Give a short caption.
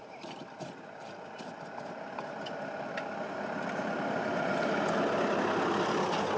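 Street traffic.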